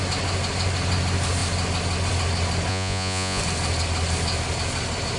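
An engine idling steadily with a low, even hum.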